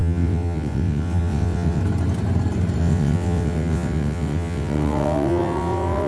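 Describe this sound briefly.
Steady low rumble of road traffic.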